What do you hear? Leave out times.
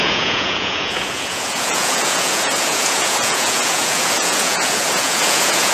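Steady rush of a fast-flowing mountain stream pouring white over rocks.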